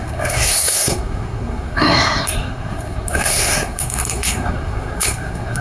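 Fresh cha-om shoots being stripped of their leaves by hand: a few short, crisp tearing and rustling sounds, the loudest about half a second in, with several sharp little snaps in between.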